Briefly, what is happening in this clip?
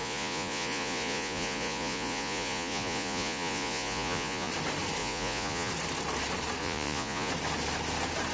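Bintang Kejora wheel loader's diesel engine running steadily and loudly under work as the machine dumps, reverses and scoops crushed stone.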